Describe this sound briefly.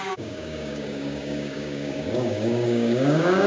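2014 Suzuki GSX-R 750 inline-four through a cat-delete mid-pipe and M4 slip-on exhaust, run on a dyno.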